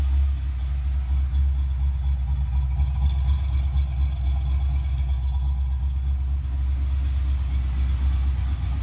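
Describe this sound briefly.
Supercharged Ford 302 (5.0 L) small-block V8 idling steadily with a deep, even rumble.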